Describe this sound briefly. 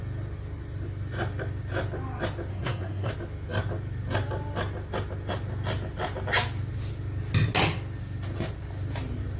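Scissors trimming excess fabric from a sewn bodice: irregular snips and blade clicks, a few of them louder, with hands rubbing and smoothing the cloth on the table.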